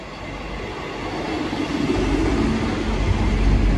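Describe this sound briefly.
Northern Class 158 diesel multiple unit pulling into the platform.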